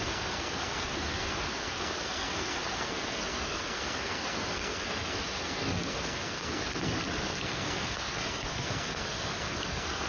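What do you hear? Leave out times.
Steady hiss of heavy rain mixed with the rush of muddy floodwater in a normally dry creek bed swollen into a torrent.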